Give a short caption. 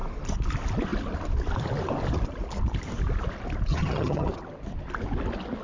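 Kayak paddle strokes splashing and dripping water beside a Kokopelli Moki I R-deck inflatable kayak, with a steady wash of water throughout.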